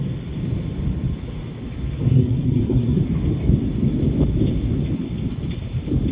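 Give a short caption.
Thunder rumbling over steady rain.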